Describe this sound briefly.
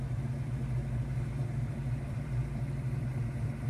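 Ford 331 stroker small-block V8 with a Comp XE274HR cam, short-tube headers and an H-pipe with Flowmaster mufflers, idling with a cammed exhaust note.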